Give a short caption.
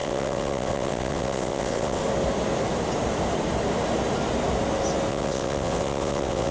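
Powder-coating booth air noise while loose powder is cleared off a wheel rim with an air or suction line.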